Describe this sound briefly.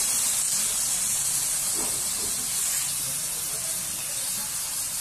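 Pechay (bok choy) sizzling in a hot wok, a steady high hiss that slowly dies down as the greens wilt.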